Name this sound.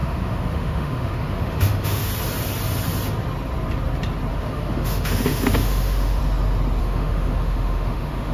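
tyre changer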